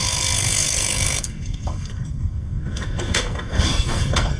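Honda Rancher 420 with the ignition switched on and a dead fuel pump: a steady electrical hiss for about a second and a half that cuts off suddenly, then a few light clicks from the fuel injector and the fuel pump relay, with no pump whir. The silent pump is the reason the ATV cranks but will not start.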